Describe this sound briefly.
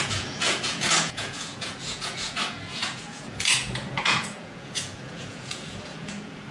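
Small scissors snipping paper in quick, irregular cuts, with paper rustling.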